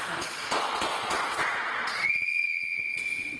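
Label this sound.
whistle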